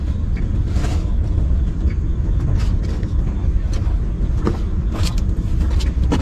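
Newborn puppies suckling at their mother, with scattered short wet clicks that come more often near the end, over a steady low rumble.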